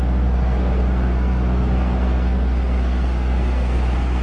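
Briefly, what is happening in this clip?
Fishing boat's engine running steadily close by, with a constant rush of water pumped into the fish tub to aerate the catch.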